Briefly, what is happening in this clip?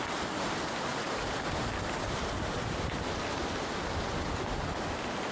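Mountain bike rattling and knocking over a rough, stepped dirt path, over a steady rushing noise.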